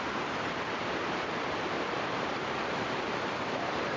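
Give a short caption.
Fast-flowing, silt-laden mountain water rushing over rocks: a steady, even rush of water with no breaks.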